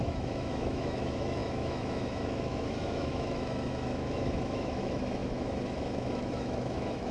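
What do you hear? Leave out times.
ATV engine running at a steady low cruising speed as the quad rolls along a gravel trail.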